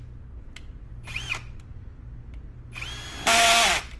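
Cordless drill with a 1/2-inch bit drilling through a plastic tailgate trim panel in short runs: a brief spin-up about a second in, then the motor whining and a loud half-second burst near the end, with the drill's clutch set to too low a torque.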